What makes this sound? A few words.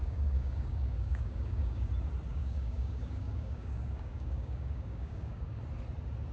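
wind noise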